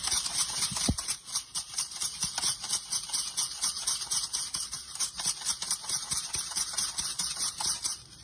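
Handheld spice grinder being twisted, grinding seasoning in a fast, continuous run of gritty clicks that stops shortly before the end.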